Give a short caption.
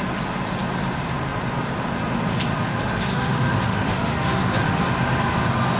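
Diesel freight locomotives approaching, a GE ES44AC leading a GE C44-9W: a low, steady engine rumble and hum that grows gradually louder as the train nears.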